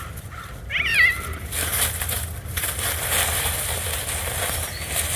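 Dry leaves rustling and crackling as two cats wrestle and roll in them, with a bird chirping briefly about a second in.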